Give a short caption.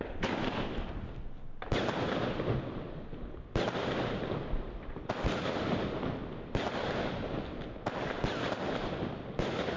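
A 16-shot consumer firework cake (Original Fireworks Blue Palm, 200 g of powder) firing its shots one after another.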